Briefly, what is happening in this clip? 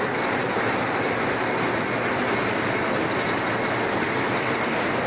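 Processing machine running steadily, its rollers and conveyor giving a loud, continuous, dense clatter of many small impacts as the kernels pass through it.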